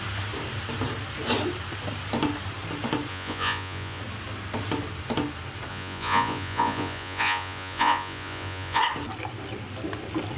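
Grated carrots sizzling in a kadhai while a steel spoon stirs them, scraping against the pan about once or twice a second. The carrots are cooking down in the water they have released.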